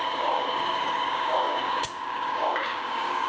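LGB G-scale electric model railcar running along the track: a steady motor and gear whine with wheel noise, and one sharp click about halfway through.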